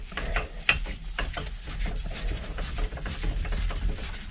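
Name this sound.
tubing cutter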